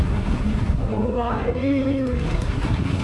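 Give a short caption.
TVS Apache RR 310 motorcycle riding at speed, engine running under heavy wind rush on the helmet microphone.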